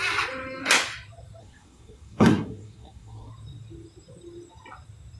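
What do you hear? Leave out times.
Cordless drill running in a few short bursts as it drives in the bolts that hold a thread-repair drilling fixture plate to an aluminium engine block.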